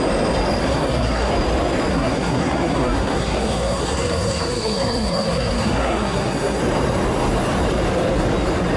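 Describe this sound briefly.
Empty freight hopper cars rolling past on steel rails, the wheels squealing in thin high-pitched notes that come and go over a steady rumble.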